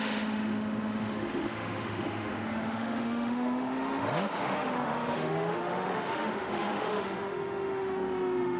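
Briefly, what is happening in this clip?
Car engines accelerating as several cars pull away and pass one after another. The engine notes rise and fall repeatedly through the gears and overlap one another.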